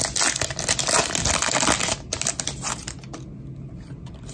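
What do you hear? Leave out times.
Foil trading-card pack wrapper being torn open and crinkled in the hands.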